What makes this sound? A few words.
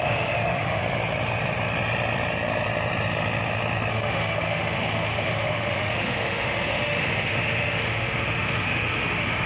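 tractor engine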